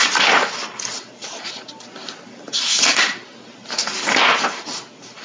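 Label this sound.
book pages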